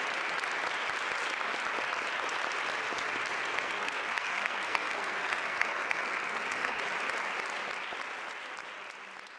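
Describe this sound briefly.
Audience applauding: clapping that breaks out all at once, holds steady.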